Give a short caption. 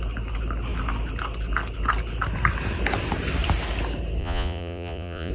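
A dog chewing and crunching its food: a long run of small quick crunching clicks.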